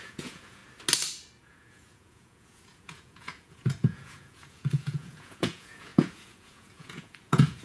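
Scattered metal clanks and knocks from a Geo Metro manual transmission being handled and shifted about on the floor, with one sharp, ringing clank about a second in.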